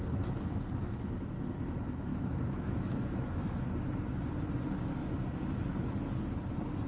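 Steady low engine and tyre noise heard inside a car's cabin as it drives along a paved back road, with a faint steady hum coming in near the end.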